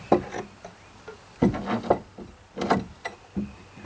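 Irregular knocks and clatter of clamps, boards and hand tools being worked against a boat's new plywood transom while it is clamped in place, with a longer rattle a little under one and a half seconds in.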